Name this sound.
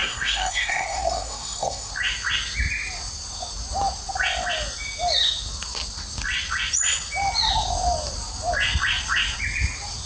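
bird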